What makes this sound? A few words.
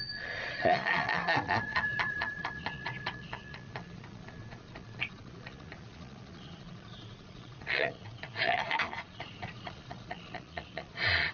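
metallic ring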